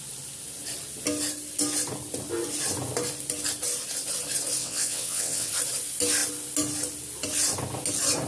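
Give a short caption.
A metal spatula stirring and scraping spice masala that is sizzling in oil in a steel kadai.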